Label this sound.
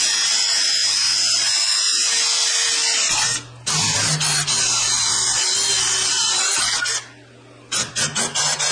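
drill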